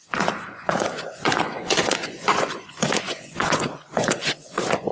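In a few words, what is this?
footsteps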